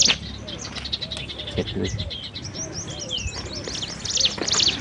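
A bird calling over and over with short, high chirping bursts, about two or three a second. The calls break off just after the start and come back near the end, with softer twittering and a falling whistle in between.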